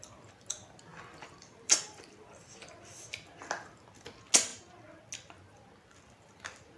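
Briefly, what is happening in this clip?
A person chewing a mouthful of beef and rice.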